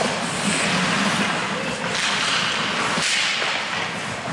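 Ice hockey play in a rink: skate blades scraping and carving the ice, with a few sharp stick-and-puck knocks, under spectators' voices. The scraping swells at about two and three seconds in.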